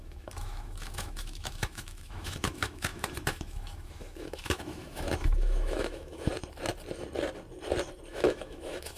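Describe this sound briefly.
Packed powdery ice crunching as it is chewed close to the microphone.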